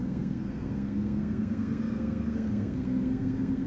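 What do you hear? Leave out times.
Car engine heard from inside the cabin, running steadily with its pitch rising and falling as the revs change while the car pulls away.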